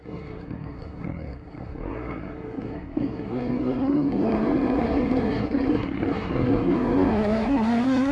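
Enduro dirt bike engine revving hard, its pitch rising and falling with the throttle over rough trail; it gets louder about three and a half seconds in.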